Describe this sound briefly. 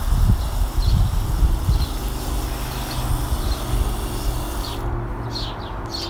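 Garden hose spray nozzle hissing as it waters the transplants.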